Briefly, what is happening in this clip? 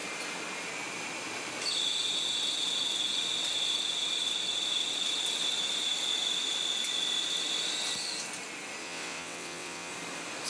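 Hwacheon C1 CNC turning center cutting an aluminium (AL 6061) workpiece.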